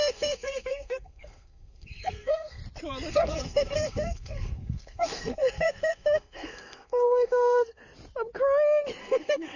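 A person laughing hard in high-pitched, rapid bursts of "ha-ha-ha", broken by two longer drawn-out vocal cries near the end.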